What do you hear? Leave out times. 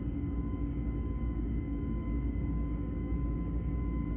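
Cabin noise of an Airbus A321neo in the climb, its CFM LEAP-1A turbofans running at climb thrust: a steady rumble and rush of air with a thin, steady whine on top, unchanging throughout.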